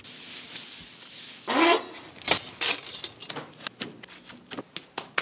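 Gloved hands handling raw brisket and working dry rub onto it: a run of sharp, irregular slaps and taps, with a short rising sound about two seconds in.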